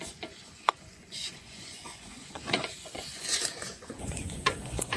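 Scattered light clicks and knocks as a large aluminium pot packed with lidded glass jars is handled and carried. From about three and a half seconds in, the low rumble of a wood fire comes in, with sharp crackles.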